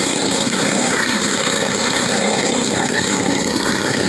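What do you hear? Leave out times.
Engine of a Mahindra Planting Master Paddy 4RO riding rice transplanter running steadily while it drives and plants across the paddy, getting gradually louder as the machine comes closer.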